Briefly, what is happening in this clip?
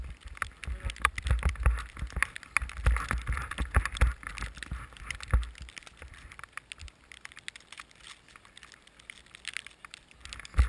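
Snowmobile ploughing through deep powder, heard through a helmet camera: snow and wind buffet the microphone with a deep rumble and many sharp knocks, in two long stretches with a quieter spell between them and after them.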